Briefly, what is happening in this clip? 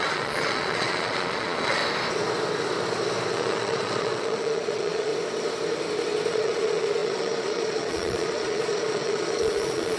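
Heel cutting machine running with a steady motor hum.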